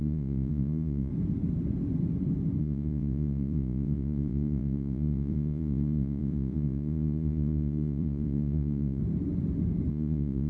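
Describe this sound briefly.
Cabin noise inside a Boeing 757-300 climbing out just after takeoff: the jet engines and the rushing air make a steady, low rumble that does not change.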